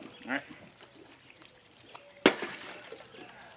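Khopesh blade hitting a water-filled plastic gallon jug once, a sharp hit about two seconds in that cuts into the jug but not all the way through. Water trickles and splashes from the jug.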